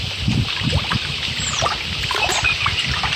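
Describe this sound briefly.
Riverside ambience: scattered light knocks and rustles from handling near the microphone.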